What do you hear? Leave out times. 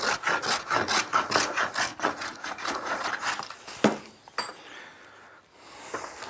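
A hand plane (a No. 4 bench plane with a cambered 'hogging' blade) taking a quick run of short rasping strokes along a wooden board, cutting across the ridged tracks left by a scrub plane.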